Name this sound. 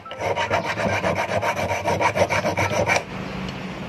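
file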